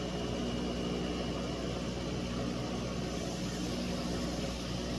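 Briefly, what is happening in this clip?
Small belt grinder running with a steady motor hum while a 1084 carbon steel knife blade is ground against the belt to put in the bevel.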